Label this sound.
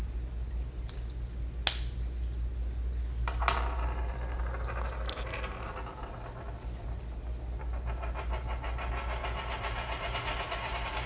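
hum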